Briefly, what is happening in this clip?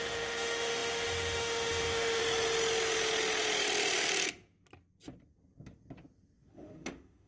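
Milwaukee M18 12-tonne battery hydraulic cable crimper running its motor and pump as it crimps a lug onto a cable.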